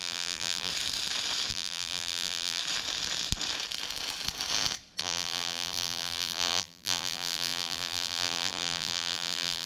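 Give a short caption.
Stick welding arc crackling steadily as an electrode burns, laying weld onto a foundation-drilling auger's pilot bit.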